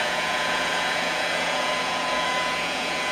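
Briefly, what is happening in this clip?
Handheld blow dryer (hair dryer) running steadily on high, a rushing airflow with a motor whine, blown over freshly airbrushed paint on a crankbait to dry it.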